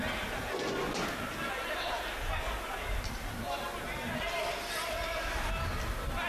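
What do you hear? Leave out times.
Football pitch-side sound: distant shouting voices of players and fans.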